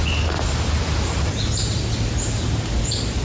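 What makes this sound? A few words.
bird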